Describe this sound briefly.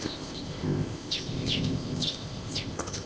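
Birds chirping and singing, with many short sharp clicks from a knife slicing chilli and fresh ginger, the slices dropping into a stone mortar.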